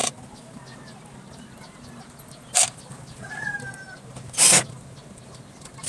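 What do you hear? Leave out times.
Scattered knocks and clicks of tools and small parts being handled and set down on a wooden workbench.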